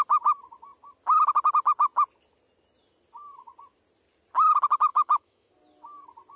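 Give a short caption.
Zebra dove (perkutut) calling.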